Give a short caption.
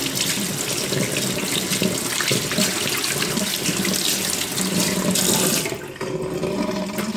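Kitchen mixer tap running into a stainless steel sink.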